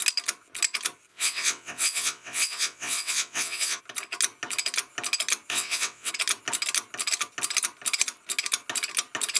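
Rapid, steady clicking, several clicks a second, from a bushing press tool being worked as a new rear subframe bushing is pressed into its mounting.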